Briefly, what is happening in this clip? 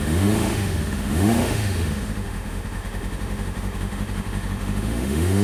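2000 Kawasaki ZX-6R inline-four engine running on its first start after an oil and filter change: idling, with several short throttle blips that rise and fall in pitch.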